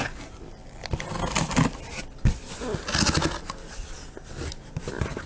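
Box cutter slicing through packing tape on a cardboard box in several short, irregular strokes.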